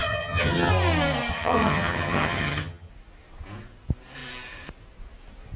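A high, whining animal cry that slides down in pitch and breaks into several wavering calls over about three seconds. A single sharp click sounds about four seconds in.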